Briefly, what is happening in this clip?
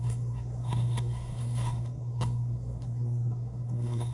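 Kitchen knife paring the skin off an apple.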